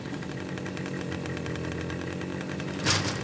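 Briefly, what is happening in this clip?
Motorcycle engine idling steadily.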